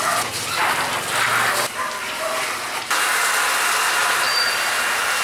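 Water from a pressure-washer spray wand hissing against a soapy car body as the suds are rinsed off. The spray sound changes abruptly about one and a half and two and a half seconds in.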